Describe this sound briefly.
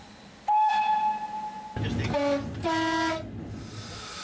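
Steam locomotive whistles blowing in a run of separate blasts.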